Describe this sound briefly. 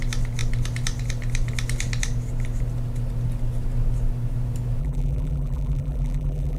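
Toothbrush bristles scrubbing dirt and old grease off the metal frame of an Abu Garcia Ambassadeur 6500CL baitcasting reel, in quick scratchy strokes that come in three spells, over a steady low hum.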